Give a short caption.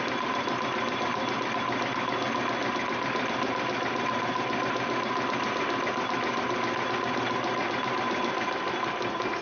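Metal lathe running, turning a pulley blank in its chuck: a steady whine with a fast, even beat.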